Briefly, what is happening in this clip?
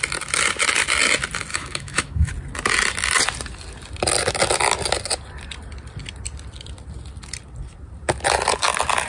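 Knife slicing and scraping through a foam block in irregular strokes, some short and some drawn out, while the shape is trimmed.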